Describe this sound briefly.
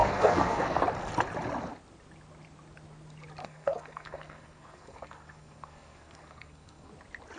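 Shallow muddy river water rushing steadily through a riffle under a kayak.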